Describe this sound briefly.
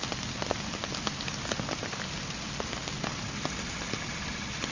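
Steady rain falling, a constant hiss with many small sharp drop ticks scattered through it.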